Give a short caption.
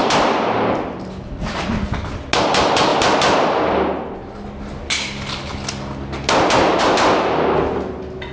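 Pistol shots fired in quick strings of several shots, with brief pauses between strings, each shot ringing with a long echo off the enclosed range's hard walls.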